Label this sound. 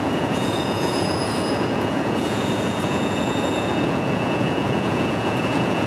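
diesel locomotive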